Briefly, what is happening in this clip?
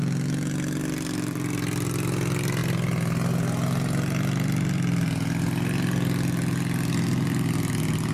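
Small engine of an amphibious ATV running under load through mud.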